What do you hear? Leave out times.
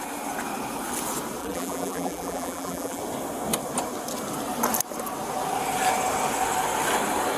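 Steady running noise of an idling vehicle, with rustling and a few sharp clicks as a seatbelt is pulled across a seated person and buckled.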